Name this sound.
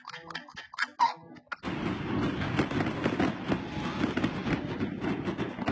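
baby laughter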